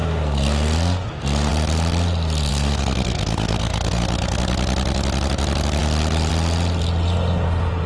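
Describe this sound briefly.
Vintage farm tractor engine running steadily under way, heard close to its upright exhaust stack.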